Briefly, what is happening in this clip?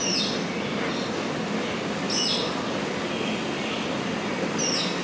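Bird calls.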